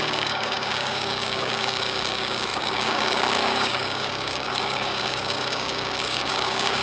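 Motorcycle engine running steadily at cruising speed on the road, mixed with a constant rush of wind noise on an onboard camera.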